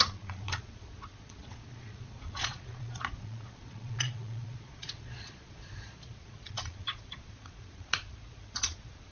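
Light, irregular clicks and clacks of wooden toy train cars handled on wooden track, their magnetic couplings snapping together, over a faint low hum.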